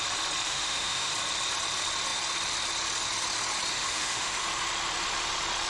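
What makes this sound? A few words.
reciprocating saw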